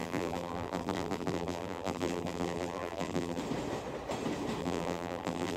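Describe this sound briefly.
A WAP-7 electric locomotive and its train of ICF coaches running through a station close by, the wheels clattering rhythmically over the rail joints as coach after coach passes.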